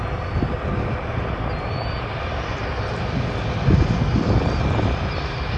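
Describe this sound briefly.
De Havilland DHC-3 Otter floatplane's turbine engine and propeller running at steady taxi power on the water.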